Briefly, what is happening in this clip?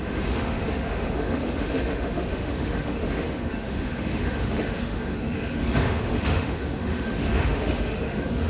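Freight train of enclosed autorack cars rolling past close by: a steady rumble of steel wheels on rail.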